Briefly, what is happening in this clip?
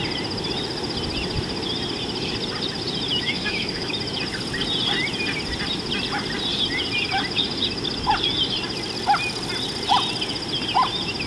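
Birds chirping and calling at an African watering hole, short scattered notes throughout, over a steady high-pitched whine and a low rumble of wind.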